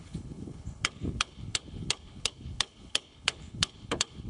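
Steady hammer blows, about three a second, starting about half a second in: hammering on the old Ford Maverick's rear brake to break it loose.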